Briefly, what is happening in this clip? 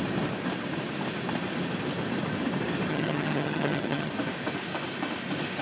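A long freight train's covered hopper cars rolling past, a steady rumble and clatter of steel wheels on rail.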